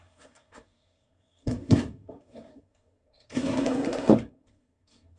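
Objects being handled: a loud knock about one and a half seconds in, then something scraped or slid for under a second that ends in a sharp knock as it is set down.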